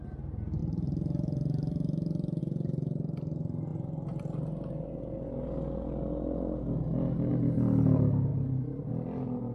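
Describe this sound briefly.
Motorcycle engine running while riding at low speed.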